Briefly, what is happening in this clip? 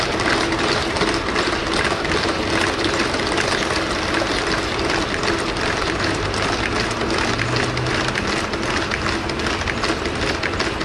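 A team of Boston Dynamics Spot quadruped robots walking in step while towing a box truck. Their electric leg motors make a steady hum, and many feet tap rapidly on asphalt in a continuous mechanical clatter.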